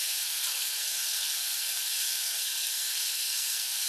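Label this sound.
boiling sauce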